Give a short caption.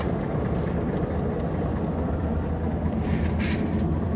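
Bus engine and road rumble heard from inside the cabin of a sleeper bus, steady and low throughout.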